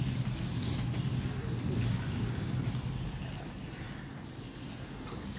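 Water poured from a steel tumbler into a steel pot of finger-millet flour, a steady splashing stream that eases off about four seconds in. A low steady hum runs underneath.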